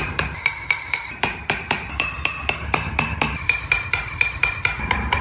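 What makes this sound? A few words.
chisel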